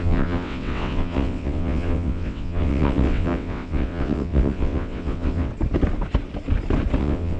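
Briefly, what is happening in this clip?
Mountain bike riding over a rocky, gravelly trail: tyres crunching and clattering over rock and loose stones, the bike rattling with the bumps, over a steady rush of wind noise.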